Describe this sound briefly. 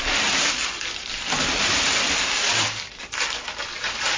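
Plastic bag wrapping crinkling and rustling as an electric unicycle is handled and lifted out of its cardboard box.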